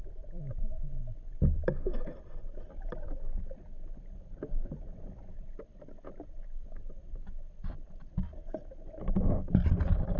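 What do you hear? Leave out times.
Muffled underwater sound picked up by a camera sealed in a housing on a speargun: a constant low rumble of water moving past the housing.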